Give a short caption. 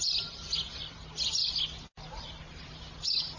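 Bird chirping laid on as a loop: clusters of short high chirps.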